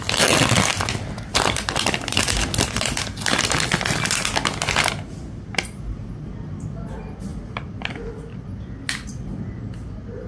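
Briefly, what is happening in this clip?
A plastic ice-candy wrapper crinkling as hands pull it open.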